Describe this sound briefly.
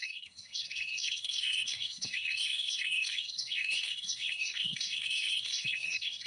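Tailorbirds (prenjak lumut with red-headed prenjak) calling in a bird-lure recording: fast, continuous high-pitched chirping, broken by two short pauses.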